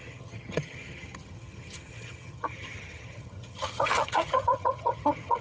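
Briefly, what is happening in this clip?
Chicken clucking in quick runs of short clucks, four bouts.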